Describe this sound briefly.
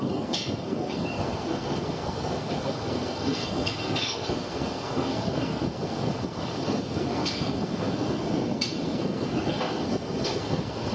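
Paddle steamer under way: a loud, steady churning noise from its paddle wheels and engine, with a few faint sharp knocks.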